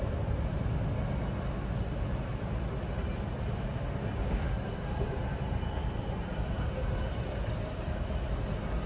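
BART Legacy Fleet car running along the track, heard from inside the car: a loud, steady rumble of wheels and running gear, with faint high whines coming and going.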